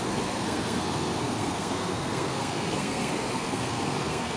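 Mountain river rapids: white water rushing steadily over and between large boulders.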